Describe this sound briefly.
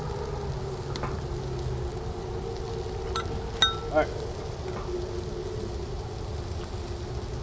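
Pork chops and chili sizzling in pans over a campfire, a steady frying hiss with a low steady hum beneath.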